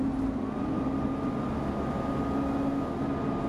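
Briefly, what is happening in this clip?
Dennis Dart SLF bus with Alexander Enviro 200 body heard from inside, driven hard: the engine runs steadily under load with a whine that rises and falls in pitch several times, over constant road noise.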